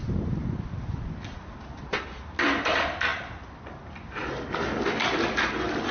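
Skateboard on rough asphalt: a few sharp clacks of the board around the middle, then the wheels rolling with a gritty, clicking rumble from about four seconds in.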